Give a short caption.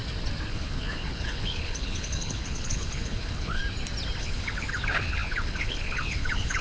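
Small songbirds chirping over a steady outdoor background hum.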